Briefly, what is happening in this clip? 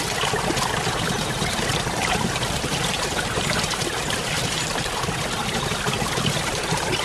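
Waterfall rushing steadily.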